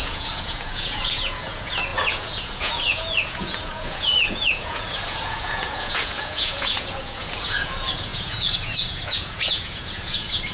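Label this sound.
bird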